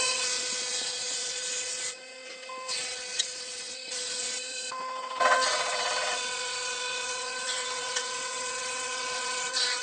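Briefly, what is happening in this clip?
A combination jointer-planer's cutterhead runs with a steady whine while a board is fed across it, with the rasp of the wood being planed. The whine sags slightly in pitch at times, and the sound breaks off briefly several times.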